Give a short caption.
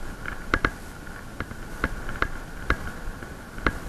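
Haibike electric mountain bike rolling over a gravel track.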